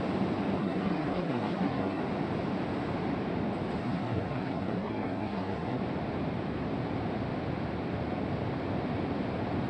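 Steady, even rushing noise in an underground railway tunnel as a departing Keisei 3100 series train runs away into it, its rumble blended into the hiss. The noise holds level while the train recedes.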